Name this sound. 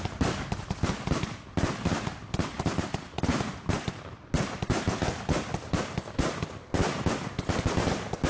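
firecracker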